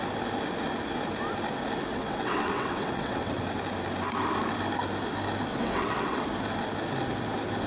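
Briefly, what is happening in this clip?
Outdoor background: a steady low hum and rumble.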